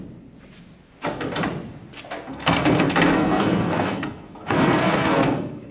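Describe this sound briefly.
Renault Estafette's sliding side door being hung and run along its track.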